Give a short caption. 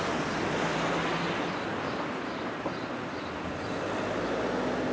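Road traffic moving off over a level crossing as the barriers lift.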